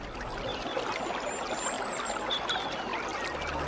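Water pouring in a thin stream from a bamboo spout, trickling and splashing steadily.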